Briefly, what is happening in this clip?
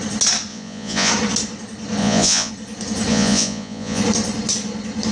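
Pneumatic drill of an auto-feed drilling rig running, with many short bursts of compressed air from the valves and feed cylinder as the rig cycles.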